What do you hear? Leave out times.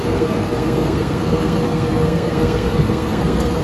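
Steady whir of equipment cooling fans and air handling in a telephone switch room, with a few steady humming tones under the noise.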